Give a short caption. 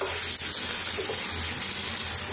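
Grated apple and sugar sizzling in ghee in a nonstick pan, with a silicone spatula stirring and scraping through the mixture in short, irregular strokes over a steady hiss of frying.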